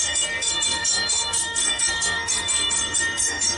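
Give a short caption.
Railroad grade-crossing warning bell ringing in rapid, even strokes while the crossing is activated, the signal that a train is approaching.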